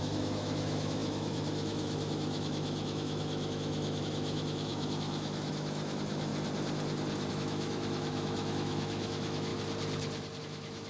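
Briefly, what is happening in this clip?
Tractor engine running steadily under load, driving a belt-driven grain thresher, with the thresher's drum and sieves making a loud even rushing hiss over the engine hum.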